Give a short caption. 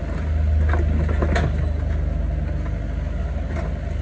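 Doosan mini excavator's diesel engine running steadily as the machine digs and swings.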